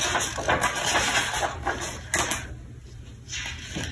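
Paper pages of a picture book rustling and crackling as they are turned by hand, for about two and a half seconds, then a couple of short rustles near the end.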